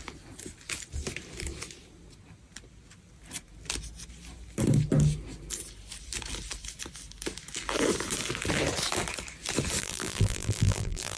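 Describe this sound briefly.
Plastic shrink-wrap being torn open and peeled off a hardcover notebook by hands in disposable plastic gloves, crinkling and crackling.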